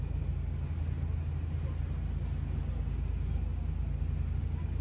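Fishing boat's engine running steadily under way, a low, even rumble heard from inside the wheelhouse.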